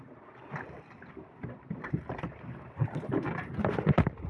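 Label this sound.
fish handling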